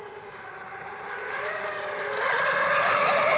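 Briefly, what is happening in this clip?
Radio-controlled fast electric model boat running at speed, a pitched whine from its motor and propeller with the hiss of its spray.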